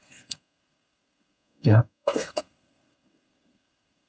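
A man's brief throat sound about two seconds in, likely a short cough or a 'yeah', followed by a short breathy rasp. There is a faint click just before. It is heard over a video call, with dead silence between the sounds.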